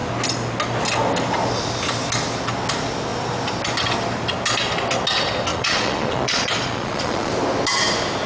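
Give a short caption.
Irregular metallic clicks and clinks of hand tools on nuts and bolts as the exhaust is fastened to its mounting bracket.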